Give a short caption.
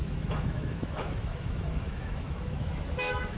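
Wind buffeting the microphone over street traffic, a steady low rumble.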